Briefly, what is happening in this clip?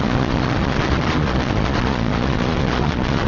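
Ariel Atom engine running hard at speed under heavy wind rush on the open-cockpit microphone, the engine note climbing and dropping through the gears.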